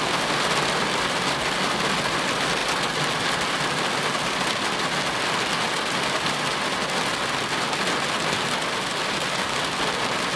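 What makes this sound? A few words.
rain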